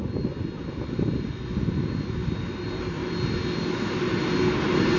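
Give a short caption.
Jet engines of an Airbus A300-600ST Beluga (General Electric CF6-80C2 turbofans) idling, a steady whine over a rushing noise.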